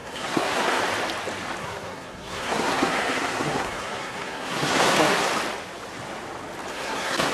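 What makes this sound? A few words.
waves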